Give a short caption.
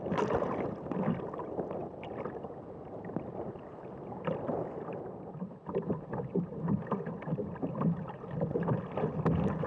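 Paddling a Jackson Cuda 14 sit-on-top kayak through breaking surf: a constant wash of churning water, broken by sharp splashes and slaps of waves and paddle strokes.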